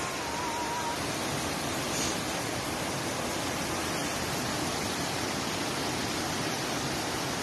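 Flash-flood water rushing in a muddy torrent: a steady, loud rushing noise with no let-up.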